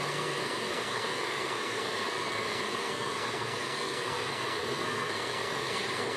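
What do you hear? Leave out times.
Off-road 4x4's engine running steadily under load, with a dense rushing noise over it.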